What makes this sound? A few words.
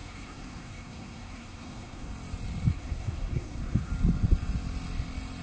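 sprayer engine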